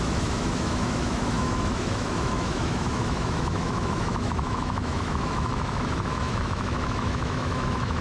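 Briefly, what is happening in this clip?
John Deere STS combine harvesting at close range: a loud, steady mix of engine drone and threshing noise with a faint steady whine.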